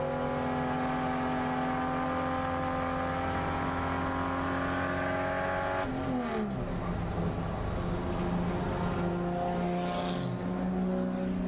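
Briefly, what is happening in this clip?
Saloon race car's engine heard from inside the cabin, revving up and down through gear changes.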